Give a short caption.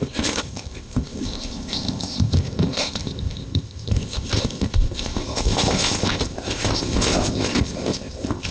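Irregular clicks, knocks and light rattles of gloved hands handling plastic dash parts and wiring-harness connectors behind a car's head unit.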